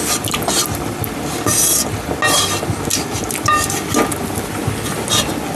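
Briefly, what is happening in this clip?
A utensil scraping fried onions out of a frying pan into a pot of boiling soup.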